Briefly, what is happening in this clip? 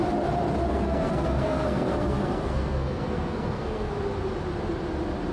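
Berlin U-Bahn G1/1E small-profile train heard from inside the car, running through the tunnel with wheels rumbling on the rails and a steady drive whine.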